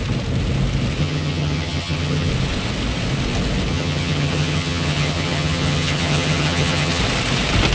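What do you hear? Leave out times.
Inside a moving car on a wet road in rain: a steady low rumble of engine and tyres, with the hiss of wet tyres and rain on the windscreen.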